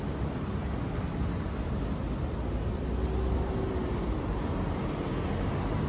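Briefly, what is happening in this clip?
Kawasaki Z900RS Cafe's 948 cc inline-four idling steadily through its exhaust.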